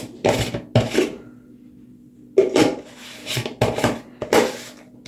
Sound effects > Objects / House appliances
PLASHndl-Samsung Galaxy Smartphone, MCU Jar, Twist Lid, Open, Close Nicholas Judy TDC
A jar twisting lid open and close.
jar, open, close, twist, Phone-recording, lid, foley